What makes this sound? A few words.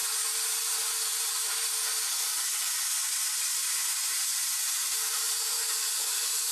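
plasma cutter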